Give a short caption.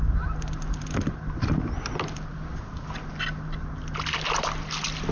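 Scattered clicks and knocks of a spinning rod and reel being handled aboard a plastic fishing kayak while a fish is reeled in, with brief runs of fine ticking. A steady low hum sits underneath.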